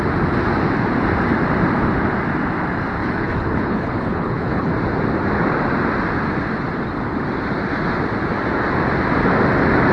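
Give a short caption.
Ocean surf breaking and washing up a sandy beach.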